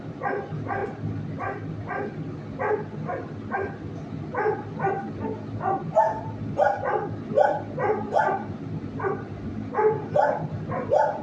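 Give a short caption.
Shelter dogs barking from their kennels.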